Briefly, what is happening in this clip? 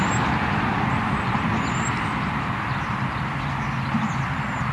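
Steady outdoor background rumble and hiss, with a few faint, short, high bird chirps scattered through.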